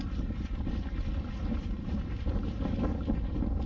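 Wind rumbling on the microphone while someone walks on a gravel track, steps crunching underfoot, with one sharp click at the start.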